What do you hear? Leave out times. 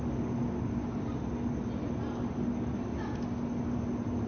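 Night insects trilling in one steady, unbroken high note, over a steady low hum and a few faint scattered clicks.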